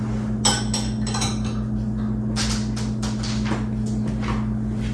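A few light clicks and clinks of kitchenware being handled, over a steady low hum.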